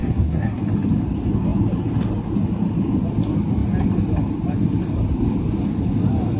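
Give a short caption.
Steady low cabin drone of a Boeing 777-300ER taxiing on the ground, its engines at low thrust, unchanged throughout, with faint voices in the cabin.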